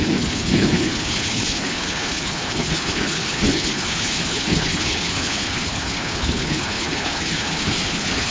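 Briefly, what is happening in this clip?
Thunderstorm.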